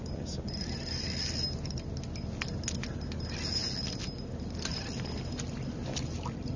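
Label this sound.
fishing reel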